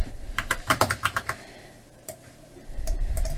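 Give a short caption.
Computer keyboard typing in two short runs of keystrokes, with a low rumble between them.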